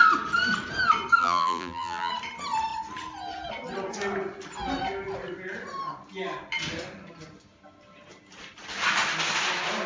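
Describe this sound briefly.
Golden retriever puppies whining and yipping in many short, gliding calls as they play.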